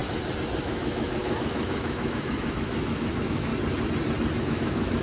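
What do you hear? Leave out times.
Steady low drone of an engine idling, even in level with no changes in pitch.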